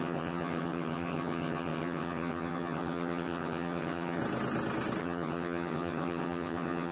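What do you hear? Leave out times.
Miniature tractor's engine sound running steadily as it pulls a cultivator.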